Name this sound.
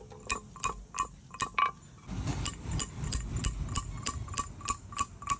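hammer and chisel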